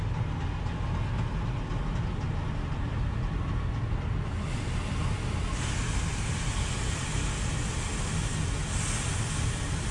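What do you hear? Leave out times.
Farm tractor's diesel engine running steadily, heard from inside the cab, with a combine harvester working close alongside.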